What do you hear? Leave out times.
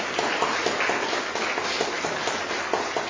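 Congregation applauding.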